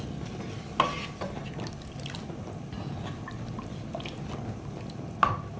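Wooden spoon stirring a thick sauce, thickened with corn flour, in a nonstick pan: wet sloshing, with two sharp knocks of the spoon against the pan, about a second in and near the end.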